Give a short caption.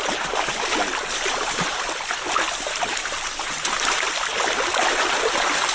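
A group of emperor penguins moving in and out of a water hole in sea ice: continual splashing and trickling water with many short, sharp splashes throughout.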